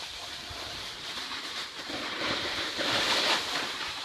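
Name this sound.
snowboard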